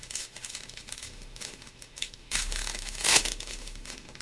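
Trading-card pack wrapper crinkling and tearing open in the hands, with a louder burst of crackling about three seconds in.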